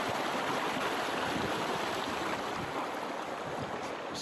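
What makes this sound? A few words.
river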